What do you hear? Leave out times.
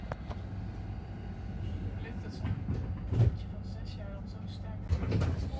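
Rumble of a Sprinter commuter train running on the rails, heard from inside the carriage.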